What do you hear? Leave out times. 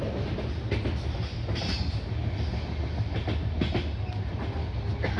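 Inside a passenger train coach running along the line: a steady low rumble with scattered knocks and clicks from the wheels and coach.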